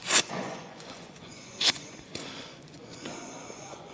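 Motorcycle gloves being pulled off and gear handled: two short scratchy rasps about a second and a half apart, with faint rustling between.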